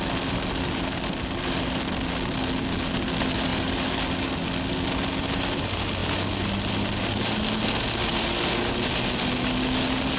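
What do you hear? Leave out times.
Heavy rain drumming on a Mazda RX-8's windscreen and body, heard inside the cabin over tyre hiss on a waterlogged road. The car's twin-rotor rotary engine hums underneath, its pitch shifting a few times.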